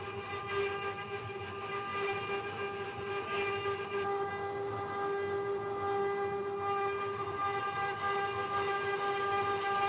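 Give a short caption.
5-axis CNC router spindle running with a steady high whine while its bit carves a dragon relief into a wooden plank.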